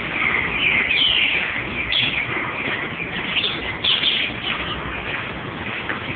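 Small birds chirping in short, irregular high calls, with one sharp click about two seconds in.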